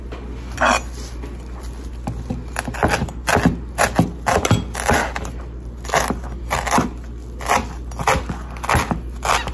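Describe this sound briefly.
Chinese-style cleaver chopping fresh coriander on a cutting board.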